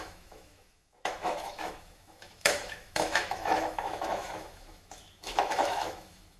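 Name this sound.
ladle stirring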